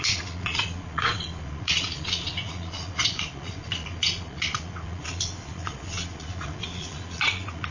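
Plastic Lego Duplo bricks being handled and pressed together, a scatter of light clicks and taps over a faint low hum.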